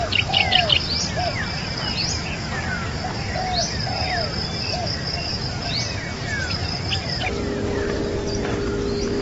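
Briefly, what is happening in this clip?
Rural dusk ambience.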